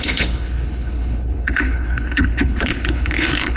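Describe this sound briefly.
Hand ratchet wrench with a socket clicking in repeated bursts as it turns the nut holding the bottom switch-housing plate on a ceiling fan motor.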